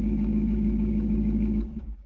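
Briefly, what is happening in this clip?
Exhaust of a 2009 Ram 1500's 5.7-litre Hemi V8 idling steadily after a cold start, heard at the dual tailpipes.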